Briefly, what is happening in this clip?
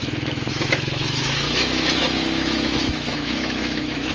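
Motorcycle engine of a sidecar tricycle running under way, its note rising and falling with the throttle, with knocks and rattles as it rides a rough dirt track.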